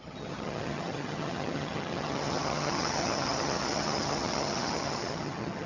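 Steady rushing noise of a truck driving along a rough dirt road, with a high hiss in the middle seconds.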